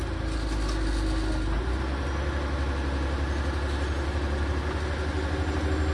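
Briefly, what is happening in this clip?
Volvo Olympian double-decker bus running under way, heard from inside the lower deck.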